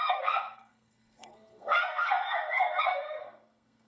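Miniature schnauzers barking in quick runs of short, pitched barks: one run ends about a second in, and a second run follows after a brief pause.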